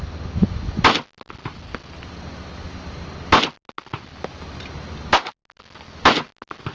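Handgun shots at an outdoor range: four loud cracks at uneven spacing, the last two close together. Each is followed by a brief dropout in the sound.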